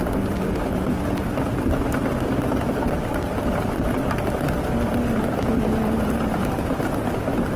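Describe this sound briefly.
Steady rain, with a muffled tune faintly underneath and wavering in and out.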